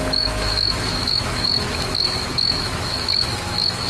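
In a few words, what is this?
cricket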